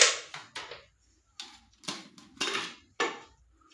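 Kitchen clatter: several sharp knocks and clanks of utensils and containers being handled and set down, the loudest right at the start.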